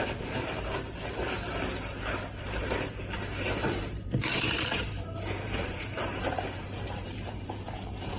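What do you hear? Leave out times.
Paper towel rubbing and rustling as small plastic containers are wiped down with alcohol, with a few short, sharp handling sounds.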